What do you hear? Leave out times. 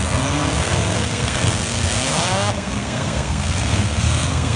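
Many demolition derby car engines revving hard together, their pitch rising and falling, with a few sharp bangs of cars hitting each other.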